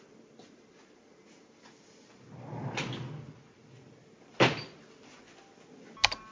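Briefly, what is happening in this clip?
Handling at a wooden cabinet: a rustle of movement.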